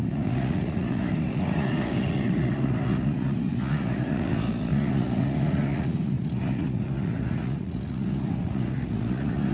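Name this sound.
motorcycle engine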